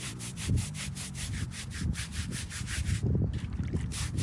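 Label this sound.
scrub brush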